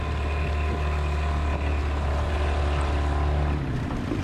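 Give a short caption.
Outboard motor on a small aluminium tinny running at trolling speed.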